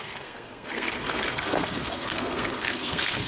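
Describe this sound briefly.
RC truck driving on concrete, its motor and drivetrain whirring steadily and its tyres rolling.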